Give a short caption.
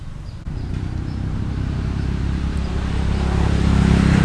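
Outdoor ambience: a steady low rumble with faint insect chirps repeating at an even pace.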